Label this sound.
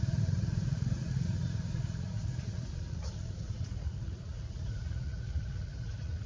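engine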